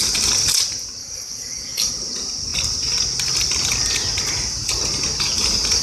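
A courier mailer being opened by hand: a sharp crackle of the packaging about half a second in and a smaller one a little over one and a half seconds in. Under it, a steady high-pitched insect chirring.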